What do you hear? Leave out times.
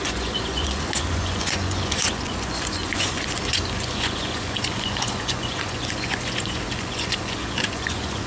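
Australian kelpie chewing and crunching a lamb sparerib bone: irregular sharp cracks and clicks.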